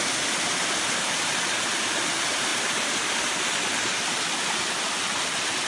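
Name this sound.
waterfall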